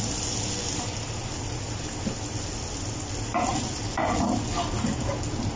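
Potatoes and carrots sizzling faintly in a frying pan, with a spatula scraping and knocking against the pan twice, a little past halfway, as the vegetables are scooped out.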